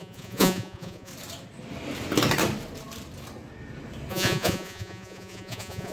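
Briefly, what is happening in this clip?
Plastic clicks and knocks from the ice box tray in a Bosch refrigerator's freezer compartment being handled.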